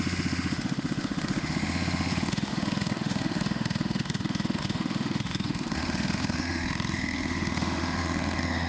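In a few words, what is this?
mini bike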